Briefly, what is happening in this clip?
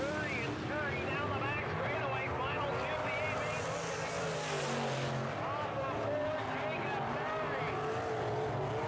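Several dirt-track modified race cars' engines running hard together, their pitches rising and falling continuously as the cars go around the oval.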